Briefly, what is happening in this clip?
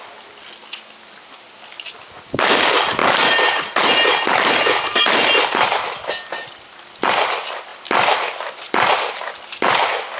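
Strings of gunshots fired in quick succession.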